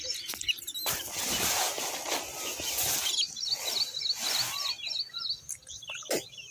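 Small birds chirping repeatedly in short high notes, over a stretch of rustling noise in the first half. A sharp click comes near the end.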